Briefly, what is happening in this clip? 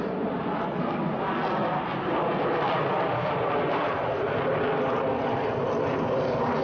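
Loud, continuous jet noise from a Dassault Rafale fighter flying a display, its pitch drifting up and down as it moves.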